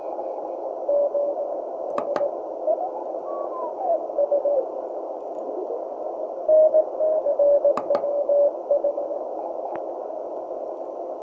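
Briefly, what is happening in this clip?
Shortwave receiver audio tuned across the 20-meter CW band through a narrow filter.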